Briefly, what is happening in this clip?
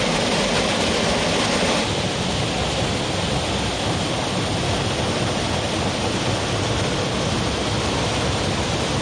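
Nanayo Falls waterfall rushing: steady white-noise roar of falling water.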